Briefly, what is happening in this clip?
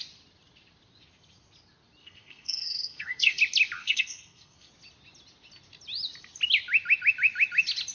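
Birds chirping: short bursts of quick, high chirps and trills, including a run of rapid repeated downward-sweeping notes, with pauses between the bursts.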